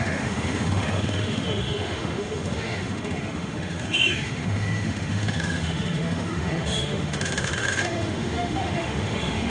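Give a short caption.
Busy street crowd chatter over motorcycle and car traffic, with vehicle horns tooting several times.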